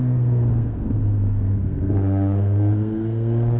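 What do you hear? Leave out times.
Kawasaki ZX-14R's inline-four engine through an Akrapovic exhaust, ridden at a steady pitch for a while, with the revs rising and falling.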